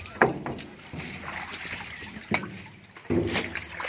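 Water splashing and sloshing as freshly cut banana hands are washed in a water tank, with a few sharp knocks from bunches being handled.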